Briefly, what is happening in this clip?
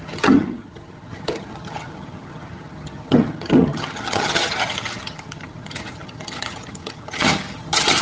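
Items being handled in a cardboard box: rustling of plastic packaging and wrappers, with several sharp knocks as cans and boxes bump against each other and the box.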